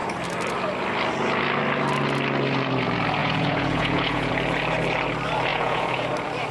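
Aerobatic propeller plane's engine droning overhead, its pitch sliding down between about one and four seconds in.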